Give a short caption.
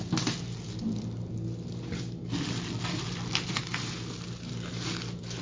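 Cardboard box and plastic packaging being moved and handled, with uneven crinkling, rustling and scraping and a few sharp knocks.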